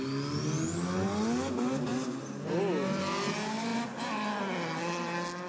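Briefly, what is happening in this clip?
A car's engine revving hard in a street stunt.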